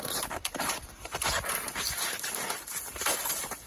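Footsteps crunching in hard, cold snow and an orange stepladder being handled against the stovepipe, with one sharp knock about three seconds in.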